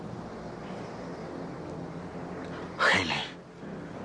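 A steady low drone, then about three seconds in a sudden loud, short vocal cry that falls in pitch.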